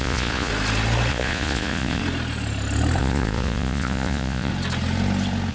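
Land Rover Discovery 2 engine running at low revs as it crawls over rock steps. Its note drops and then rises again about halfway through, and the sound dips briefly near the end.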